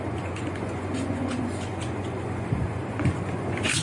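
A few small plastic clicks as a Beyblade is fitted to its ripcord launcher, then near the end one sharp, loud rip as the ripcord is pulled and the Beyblade is launched into the plastic stadium.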